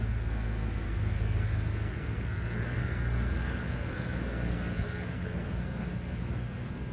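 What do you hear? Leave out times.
Street traffic.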